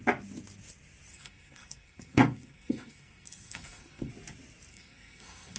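A deck of angel oracle cards being shuffled and handled by hand: soft card rustles with a few sharp taps and clicks, the loudest about two seconds in.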